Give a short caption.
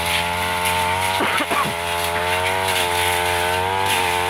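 Petrol backpack brush cutter running at high speed, its engine note dipping and rising again and again as the cutting head bites into grass and weeds.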